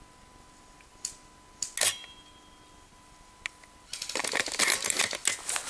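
Tokyo Marui VSR-10 spring-powered bolt-action airsoft sniper rifle firing once, a single sharp crack about two seconds in. About two seconds later comes a rapid string of clicks and rattles as the rifle is handled.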